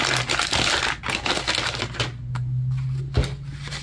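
Wax-paper wrapper of a 1991 Donruss baseball card pack crinkling and tearing open for about two seconds. It goes quieter after that, with one sharp click as the stack of cards is pulled out and handled.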